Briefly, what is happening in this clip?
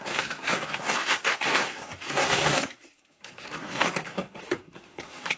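A cardboard shipping box being opened by hand: tape tearing and cardboard flaps and paper packing rustling and crinkling in long spells.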